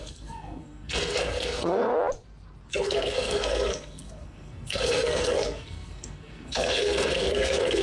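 Water running or splashing in four separate bursts of about a second or more each, with short quieter pauses between; the last and longest begins near the end.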